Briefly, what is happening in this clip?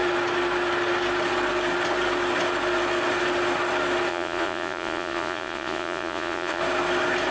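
Glass lathe running with a steady motor hum, under the even hiss of a hand-held gas torch flame heating the glass.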